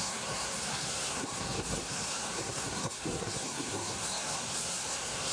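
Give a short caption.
Bombardier Global Express business jet's two rear-mounted Rolls-Royce BR710 turbofans running at low taxi power: a steady jet whine and rush.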